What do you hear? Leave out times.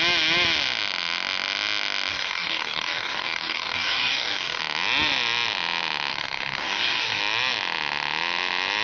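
Cox .049 Black Widow two-stroke glow engine, fitted with a Tarno carburettor, running with its speed rising and falling over and over as the throttle is opened and closed: good throttle response, though it runs a little rich when throttled up, which the owner takes to need more air through the air bleed.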